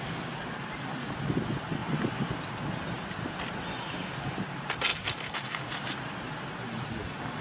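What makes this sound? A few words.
animal chirp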